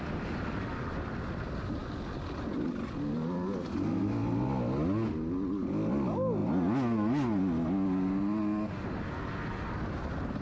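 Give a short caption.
Small-bore two-stroke dirt bike engine being ridden hard, its note rising and falling continuously with throttle and gear changes.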